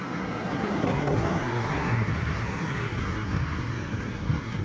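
A car passing close by on the road, its tyre and engine noise swelling for a couple of seconds and then fading, over steady traffic noise.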